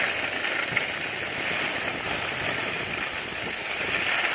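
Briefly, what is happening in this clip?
Skis sliding and scraping over packed snow, heard as a steady hiss that swells and eases with the turns, with wind rushing over the microphone.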